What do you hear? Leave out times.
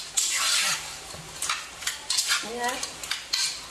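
Whole climbing perch in a wet marinade being tossed and mixed by hand in a pot.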